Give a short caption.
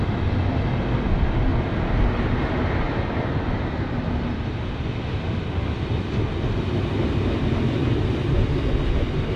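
Long diesel-hauled freight train rolling past, a loud steady rumble of engines and wheels on the rails.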